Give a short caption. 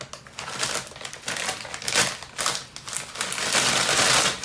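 Crinkling of a plastic potato chip bag as it is handled and raised to the face, in irregular crackles that grow busier and louder, with sniffing into the open bag.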